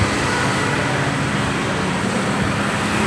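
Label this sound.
background noise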